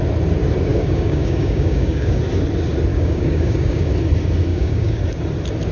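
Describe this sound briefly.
Freight train of autorack cars rolling past: a steady low rumble and rattle of steel wheels on the rails.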